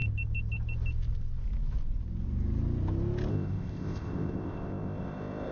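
Mercedes-AMG G63's twin-turbo V8 accelerating hard: its pitch climbs, drops at a gear change about three seconds in, then climbs again. Near the start, a quick run of seven short high beeps.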